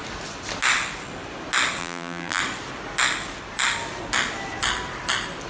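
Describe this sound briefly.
Ping-pong ball bouncing on a tiled floor as two cats bat it between them: about a dozen sharp clicks that come closer and closer together.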